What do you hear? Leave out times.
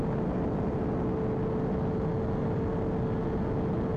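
Kawasaki Ninja ZX-6R's inline-four engine running at high, steady revs at motorway speed under a loud rush of wind.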